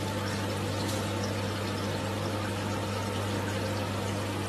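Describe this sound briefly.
Reef aquarium's water circulation: a steady trickle and pour of running water over a constant low hum from its pumps.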